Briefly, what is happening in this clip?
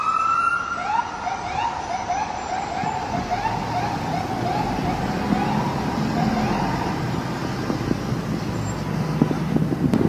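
Police car siren.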